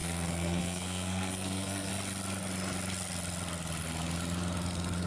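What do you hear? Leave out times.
Engine of a tracked rice-hauling carrier running at a steady pitch as the machine crawls through deep paddy mud.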